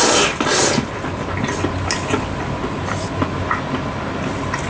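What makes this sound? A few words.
noodle slurping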